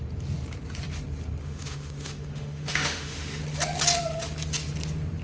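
Hands handling fruit in a plastic basket, lifting foam-netted fruit: light rustles and knocks, the loudest about two and a half and three and a half seconds in, the second with a brief pitched sound. A steady low hum runs underneath.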